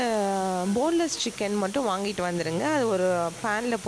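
Speech: a person talking, with no other sound standing out.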